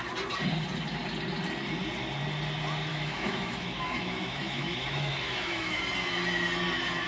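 Soundtrack of a film playing on a television across the room, in a stretch without dialogue: a steady rushing hiss with held low tones and a falling whistle-like glide late on.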